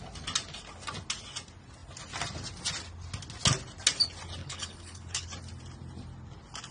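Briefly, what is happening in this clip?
Scattered sharp taps and scratches, a French bulldog's paws and claws scrabbling against a slatted fence, over a steady low hum.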